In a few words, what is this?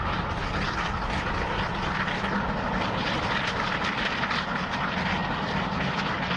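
steam train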